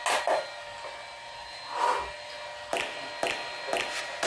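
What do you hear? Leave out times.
Home IPL hair-removal handset clicking as it fires its light pulses against the skin.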